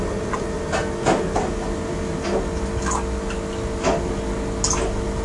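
A dozen or so light clicks and taps at irregular spacing, the sharpest about a second in and about four and a half seconds in, over a steady hum from the aquarium equipment, while discus fish are fed.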